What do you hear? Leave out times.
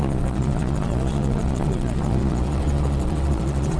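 AutoGyro MTOsport gyroplane's engine and pusher propeller droning steadily, heard from the open cockpit with wind rushing past.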